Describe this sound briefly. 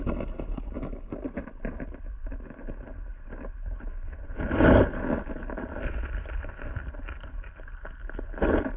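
Muffled underwater rumble of river current heard through a submerged camera, with scattered small knocks.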